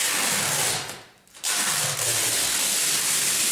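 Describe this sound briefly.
Clear protective plastic film being peeled off an aluminium splashback panel.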